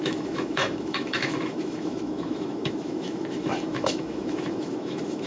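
Handling noise from a One:12 Collective Old Man Logan action figure: a few sharp little clicks and taps of its plastic parts and claws under the fingers, the loudest about half a second in and another around three and a half seconds in, over a steady low hum.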